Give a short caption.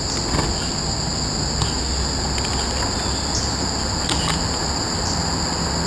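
Steady high-pitched chorus of insects, with a few sharp taps and clicks scattered through it.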